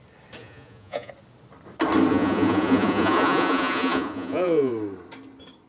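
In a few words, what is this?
drill press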